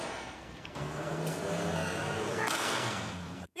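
Raw audio of an eyewitness phone recording: a modified car's engine rumbling, mixed with people's voices, cutting off abruptly near the end.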